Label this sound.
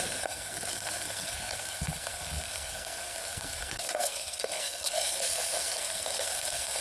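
frying pan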